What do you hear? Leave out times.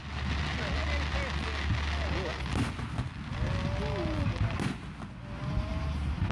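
Aerial fireworks going off: a string of sharp bangs and cracks at irregular intervals over a low rumble.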